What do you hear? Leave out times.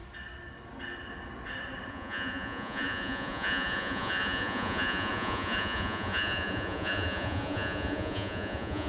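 Amtrak ACS-64 electric locomotive and its passenger cars pulling into a station, growing louder as they approach and pass.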